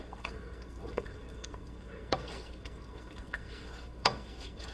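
Wooden spoon stirring thick stew in a metal stockpot: soft wet stirring and scraping, with a few light knocks of the spoon against the pot, the sharpest about four seconds in.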